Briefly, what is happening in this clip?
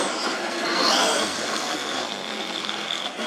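Diesel engine of a loaded Hino container truck labouring at low speed up a slippery, damaged climb, its pitch wavering with the throttle.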